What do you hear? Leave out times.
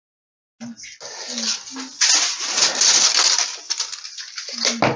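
Wood and tools handled on a workbench.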